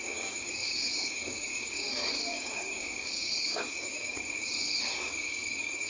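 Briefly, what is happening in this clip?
Insects chirping: a steady high trill.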